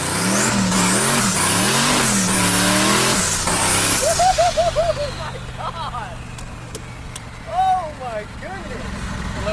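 Twin-turbocharged 408 Windsor small-block Ford V8 of a 1933 Factory Five hot rod pulling hard at full throttle, heard from inside the open cabin: the revs climb, dip at two quick upshifts of the manual gearbox, and climb again for about three and a half seconds. Then the driver lifts and the engine settles to a steady cruise, with laughter about four seconds in.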